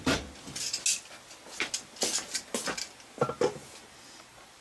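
A run of sharp clicks and light metal clinks, about seven in under four seconds, from handling a Knives of Alaska Lightweight Hunter folding knife and small tools on a wooden workbench.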